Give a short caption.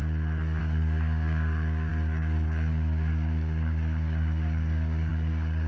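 Pressure washer running steadily under load, a constant motor hum with the hiss of the water jet from the lance spraying onto the car's panels.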